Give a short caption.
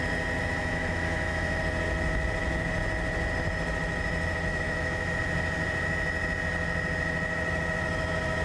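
Turbine helicopter running at lift-off power: a steady high turbine whine over the rotor noise.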